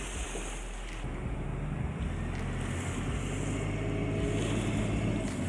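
Diesel tractor engine labouring under heavy load as it tows a fishing boat on a trailer across the sand, its steady low note firming up about half a second in. Wind buffets the microphone.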